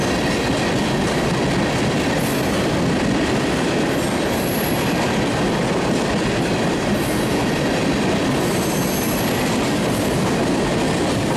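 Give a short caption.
Freight train cars (covered hoppers and a tank car) rolling past close by: a steady noise of steel wheels on rail with a few brief high-pitched wheel squeals.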